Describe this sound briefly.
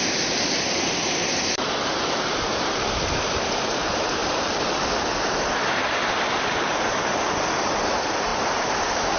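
Small waterfalls pouring into a rocky pool and a cascading mountain stream: a steady rush of falling water.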